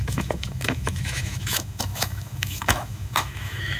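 Plastic Blu-ray case being handled and shut: a run of light clicks and rustles, then two sharper plastic clicks near the end, over a steady low hum.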